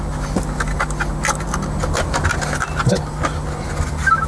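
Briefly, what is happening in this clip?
Plastic case of a Mastech MS7221 handheld calibrator being opened and taken apart by hand: scattered sharp clicks, taps and rattles of plastic parts.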